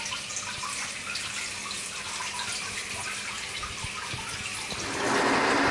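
Small home-made decorative fountain splashing into its pool, with faint trickling and dripping that grows much louder about four and a half seconds in.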